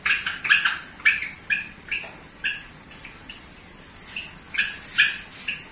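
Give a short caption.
Handheld whiteboard eraser squeaking as it is rubbed across the board: a run of short, irregular high squeaks.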